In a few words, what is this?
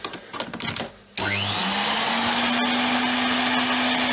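vacuum cleaner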